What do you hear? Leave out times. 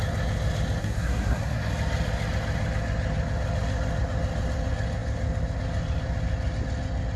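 BNSF diesel freight locomotives running with their train of flatcars rolling on the rails.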